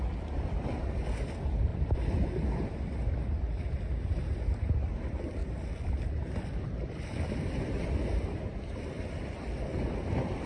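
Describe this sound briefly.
Choppy sea water washing against a stone breakwater, with wind noise on the microphone: a steady rushing noise.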